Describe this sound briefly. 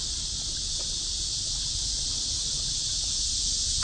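A steady, high-pitched insect chorus that grows gradually louder.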